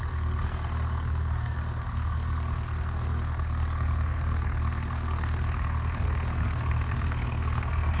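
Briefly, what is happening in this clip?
Vintage tractor engine running steadily under load as it pulls a plough.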